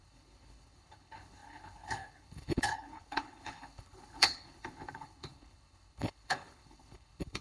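Espresso glass and white ceramic cup being handled and set down on an espresso machine's perforated metal drip tray: a string of light clinks and knocks, the sharpest about halfway through.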